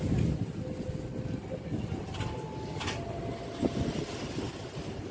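Gajayana passenger train carriages rolling slowly past at close range: a steady low rumble with a few sharp clicks of wheels over the rails and brief faint squeals.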